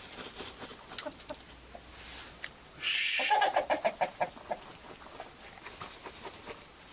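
Chickens in a coop: about halfway through, a short rush of rustling, then a rapid run of short clucking squawks that fades within about a second, as the rooster mounts a hen.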